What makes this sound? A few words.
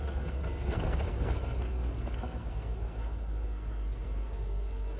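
diesel truck engine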